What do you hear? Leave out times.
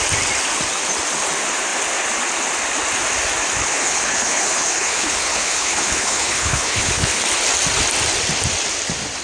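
Footsteps clicking and knocking in a rock tunnel.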